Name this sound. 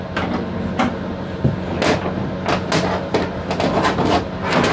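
plastic case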